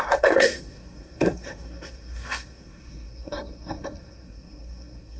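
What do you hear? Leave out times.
Small metal differential parts being handled: locker springs and parts set into a Torq Locker half, making light clicks and taps.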